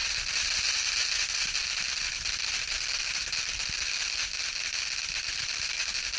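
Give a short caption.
Ground fountain firework spraying sparks: a steady loud hiss packed with rapid crackling.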